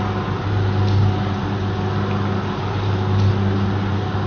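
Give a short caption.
Electric motor of a ceiling-mounted curtain lifting system running with a steady hum as it lowers the curtain track on its cables.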